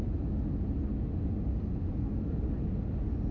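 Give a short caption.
Airliner cabin noise heard beside the engine: the steady low roar of the jet engine and rushing air during the descent on approach to landing.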